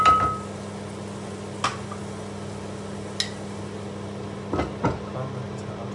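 Steady hum of a cooker-hood extractor fan over mushrooms sizzling in oil in a frying pan. A loud clank with a short ring at the start and a few lighter clicks follow, two of them about five seconds in as a glass lid is set on the pan; the hum dies away near the end.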